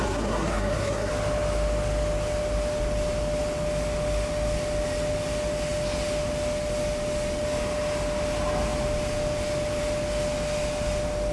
one minute for this corner: Ulica heroja Saranoviča and Kraljeviča Marka ulica
Maribor, Slovenia, 20 August